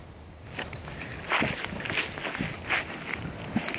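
Footsteps: a handful of irregular steps, with the loudest about one and a half seconds in.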